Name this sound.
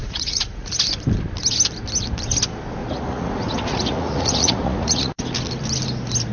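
starling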